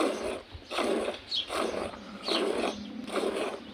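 A camel being hand-milked into a steel bowl already full of froth: squirts of milk hiss into the foam in a steady rhythm, a little more than one a second.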